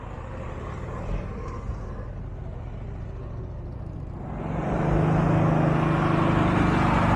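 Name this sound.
trike engine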